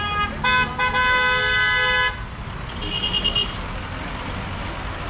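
A car horn honking in two blasts, the second about a second and a half long, over steady city traffic rumble. A short, higher-pitched beep follows about three seconds in.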